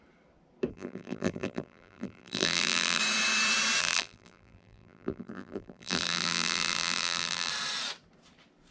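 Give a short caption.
A DeWalt 20V cordless drill/driver with a small Torx bit backing screws out of an RV switch panel.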